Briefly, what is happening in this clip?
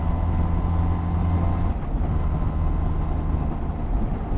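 Benelli TRK 502's parallel-twin engine running steadily under way, heard from the rider's seat.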